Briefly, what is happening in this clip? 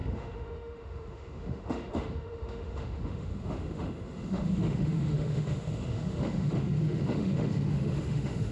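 Kintetsu 80000 series "Hinotori" electric train running in along the platform. It gets louder as it draws near and passes close by, wheels clattering over the rail joints under a steady low hum.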